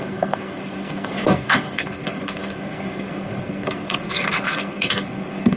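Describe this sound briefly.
Cloth rubbing and buffing over a leather boot, a continuous scratchy swishing, broken by several sharp knocks and clicks as the boots are handled and set down on the desk.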